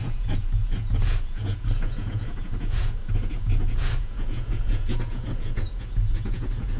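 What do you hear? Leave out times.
Pen writing on a paper worksheet: irregular short scratching strokes as a line of words is written out, over a low steady hum.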